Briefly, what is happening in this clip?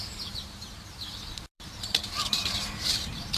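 Small birds chirping and singing, many short high calls overlapping throughout.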